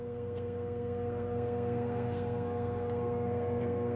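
Steady electrical hum: an unchanging mid-pitched tone with a second, higher tone above it.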